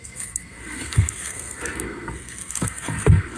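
Silicone spatula tossing oiled chunks of salami, cheese, olives and peppers in a glass bowl: faint wet squishes and a few light knocks, the loudest a little before the end.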